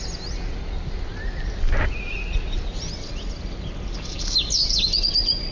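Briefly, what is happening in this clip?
Grated potato toast with cheese frying in a rectangular pan.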